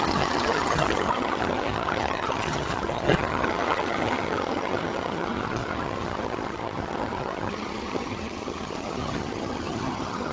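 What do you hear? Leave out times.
Small rocky forest creek rushing and splashing over stones in a steady, even rush, with a few sharp knocks.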